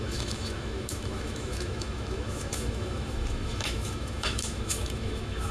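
Light clicks and soft rustling from trading cards and their packaging being handled, over a low steady hum. The sharpest clicks come about three and a half seconds in.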